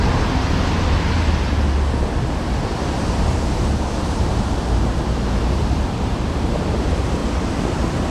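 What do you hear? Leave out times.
City road traffic on rain-wet streets over a steady low rumble.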